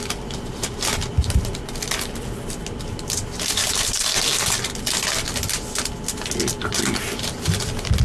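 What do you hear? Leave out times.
Foil Panini football card packs crinkling and tearing as they are opened by hand, in irregular bursts of rustling.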